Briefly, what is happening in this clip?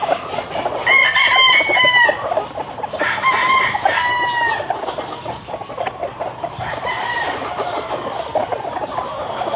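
Gamecocks crowing from several spots around the yard, with clucking between.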